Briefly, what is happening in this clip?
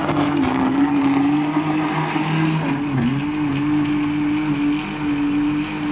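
Industrial blender with a soft-start motor blending food waste and hot water into a slurry. It starts with a rough churning.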